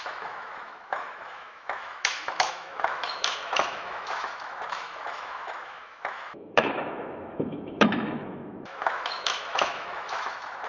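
Table tennis ball clicking against a paddle and table, sharp irregular taps a few times a second. About six and a half seconds in, a rushing hiss runs for some two seconds and cuts off suddenly.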